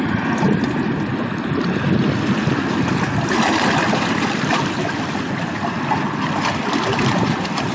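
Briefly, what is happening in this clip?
Steady wind and sea noise, with wind buffeting the microphone.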